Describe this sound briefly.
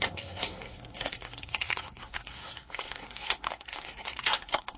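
Trading card pack wrapper being torn open and crinkled by hand.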